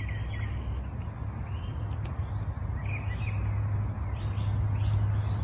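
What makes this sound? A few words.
bird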